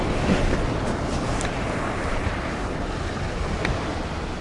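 Sea surf washing against shoreline rocks, a steady rushing, with wind buffeting the microphone and a few faint clicks.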